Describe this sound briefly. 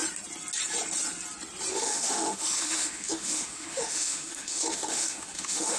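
Metal ladle stirring a watery curry in an aluminium pot, scraping and knocking against the pot's sides and bottom in an irregular run of clinks.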